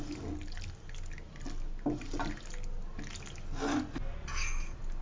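Spatula stirring and folding boiled macaroni through a thick, creamy tomato sauce in a non-stick frying pan: wet squelching and sticky slapping, with a louder squelch about every two seconds.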